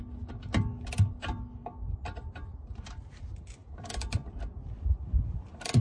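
Ratchet clicking in short irregular runs as the new brake caliper bolt is nipped up by hand, with light metal clinks of tools against the caliper.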